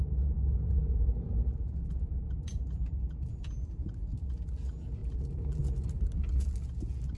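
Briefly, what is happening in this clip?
Car engine and road rumble heard from inside the cabin of a car creeping through city traffic, a steady low drone with scattered light clicks and rattles over it.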